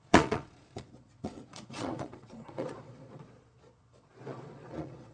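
A painted cabinet door pushed shut with one sharp knock about a third of a second in, followed by quieter knocks and handling noise, and another knock shortly before the end.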